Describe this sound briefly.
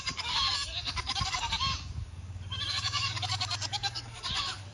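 A herd of goats bleating over and over, many calls overlapping.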